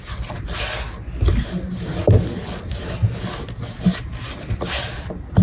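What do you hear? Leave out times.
Repeated short rubbing and scraping strokes.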